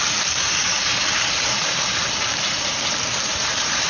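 Beef steak sizzling steadily in oil in a hot stainless steel frying pan, an even hiss.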